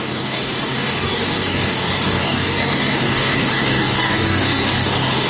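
Diesel engines of a Trenitalia Minuetto diesel multiple unit running with a steady deep hum as the coupled train moves slowly past, growing a little louder.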